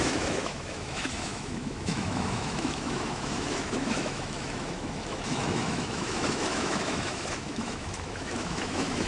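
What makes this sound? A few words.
ferry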